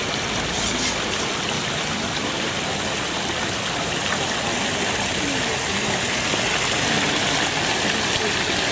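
Small garden fountain's water jets splashing steadily into its stone basin, growing a little louder in the second half.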